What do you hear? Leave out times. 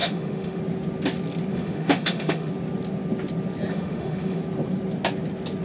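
Steady low hum inside the cabin of an Airbus A320 taxiing with its jet engines at idle, with a few sharp clicks and knocks scattered through.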